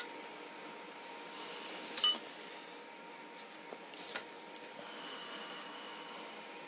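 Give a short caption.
Small steel parts handled on a workbench while pivot pins are fitted into a steel tool block: a few light clicks.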